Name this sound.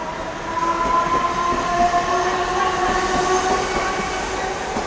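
electric train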